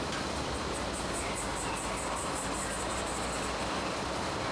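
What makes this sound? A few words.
insect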